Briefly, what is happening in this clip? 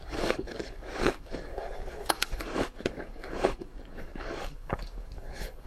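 Bar ice dusted with matcha powder being bitten and chewed: a run of sharp, irregular crunches and cracks as the ice breaks between the teeth.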